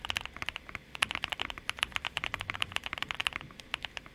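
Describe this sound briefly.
Typing on a QK65 mechanical keyboard fitted with Boba U4T tactile switches in a POM plate and DCX keycaps, a rapid run of keystrokes with a marbly sound.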